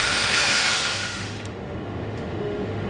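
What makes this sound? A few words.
power ratchet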